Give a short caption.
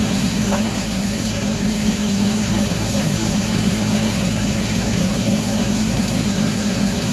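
Circular sawmill running: the engine that drives it holds a steady hum while the large head saw blade spins.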